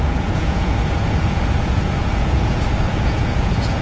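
Steady low rumble of machinery inside an airliner's cockpit on the ground, with a faint steady hum over it. Engine 1 has not yet been started.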